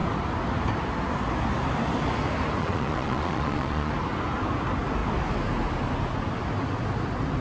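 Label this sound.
traffic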